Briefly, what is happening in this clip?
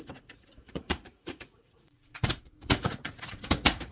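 Sharp knocks and taps of a wooden frame being handled and set against a wooden door.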